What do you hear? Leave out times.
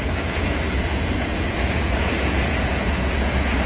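Freight train of container wagons passing: a steady low rumble of wagons and wheels on the rails, with a few sharper clacks scattered through it.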